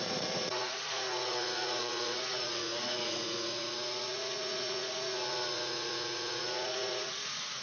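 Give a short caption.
Electric jigsaw cutting a curve through a thick pine panel: the motor runs with a steady whine, its pitch dipping now and then as the blade takes load.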